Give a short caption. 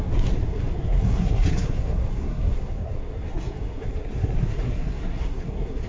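Scania L94UB Wright Solar single-deck bus heard from inside the saloon while under way: steady engine and drivetrain rumble with whines that glide up and down.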